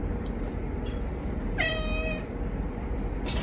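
A domestic cat meows once, a single short call held steady in pitch, about halfway through.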